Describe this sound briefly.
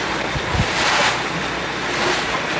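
Wind blowing across the microphone over the steady rush of sea water past a sailboat under way.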